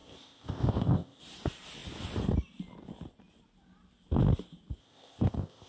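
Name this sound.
footsteps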